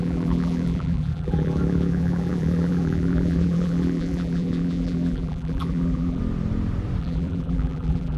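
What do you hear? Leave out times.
Motorcycle engines idling, with voices in the background.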